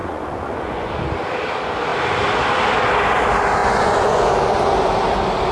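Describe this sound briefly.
Airbus A380's four jet engines heard from a distance as it lands.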